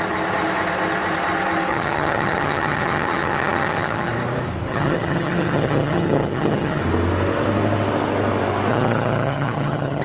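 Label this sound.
truck engine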